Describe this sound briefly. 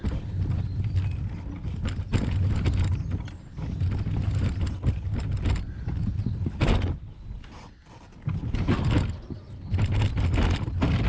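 A wheelchair rolling across a railway level crossing's deck, with a steady low rumble from the wheels and repeated sharp knocks and clatters as they bump over panel joints and rails.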